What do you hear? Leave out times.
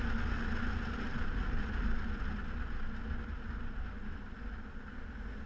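A 2014 Ford Mustang GT's 5.0-litre V8 running through a straight-pipe exhaust while cruising, a steady deep drone with wind and road noise on the outside-mounted microphone. The engine note swells briefly late on, as if the throttle is opened a little.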